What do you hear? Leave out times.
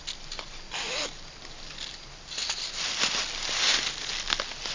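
A trail-camera mounting strap being pulled and cinched around a tree trunk, making a series of short scratchy rasps like a zipper, with rustling in the dry leaf litter.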